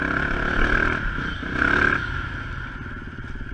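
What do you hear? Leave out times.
Off-road motorcycle engine running steadily while riding a rough dirt trail, with clattering and sharp knocks here and there from the bike going over bumps.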